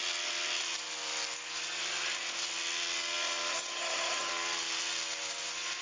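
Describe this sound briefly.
Petrol brushcutter fitted with a BrushDestructor blade running at high revs while cutting long grass and lantana weed. The engine pitch sags briefly and picks up again several times as the blade bites into thicker stems.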